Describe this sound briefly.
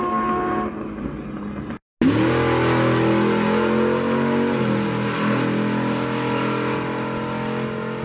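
Drag-racing engines running and revving, heard in several short clips with abrupt cuts between them.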